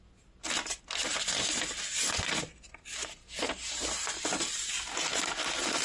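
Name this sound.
newspaper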